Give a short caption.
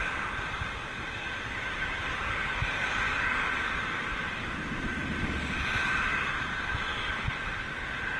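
Fat bike rolling on asphalt.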